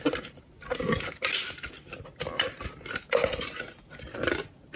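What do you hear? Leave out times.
Chopped onion being scraped with a spoon out of a container into a bowl of minced beef: scattered rustling, crinkling and light scraping.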